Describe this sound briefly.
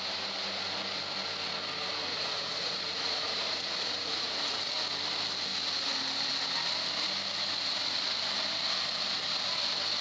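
Tractor and Krone EasyCut B 1000 CV Collect disc mower-conditioner combination running at work, cutting a dense green crop. The tractor engine drones steadily under a constant high-pitched hiss from the mower drive.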